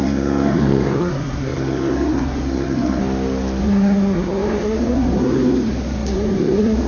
Flugplatz Pirna-Pratzschwitz, Söbrigener Weg, Pirna, Deutschland - flight day
Glider pilots take off with the help of a cable winch and in between take off and land small aircraft